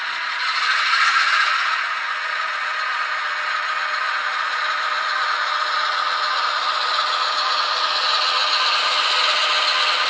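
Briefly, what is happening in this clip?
HO-scale Athearn GP38-2W model locomotive's DCC sound decoder playing a diesel engine sound through its small speaker, thin and without bass, with the rattle of the train's wheels rolling on the track.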